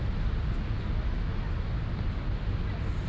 In college, Children are learning to climb a tree
Zhongzheng District, Taipei City, Taiwan, 4 March, ~15:00